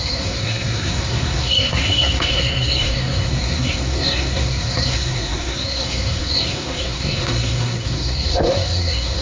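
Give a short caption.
Mini RC toy helicopter flying low: its small electric motors give a high whine that wavers in pitch as the throttle changes, over the steady whir of the rotor blades.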